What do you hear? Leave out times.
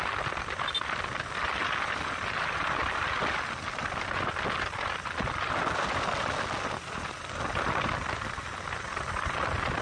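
Motorcycle riding along a road: its engine running under a steady rush of wind and road noise on the microphone.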